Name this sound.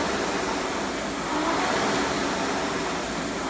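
rowing machine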